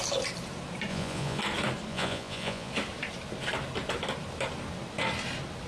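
Irregular small crackles and pops, two sharper ones about one and a half seconds in and near the end, from a steel kadai of mustard-seed, curry-leaf and green-chilli tempering in hot oil that has just had water poured in.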